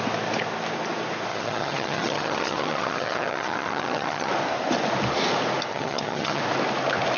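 Steady rush of a nearby stream, with scattered light clicks from gear being handled in a bag.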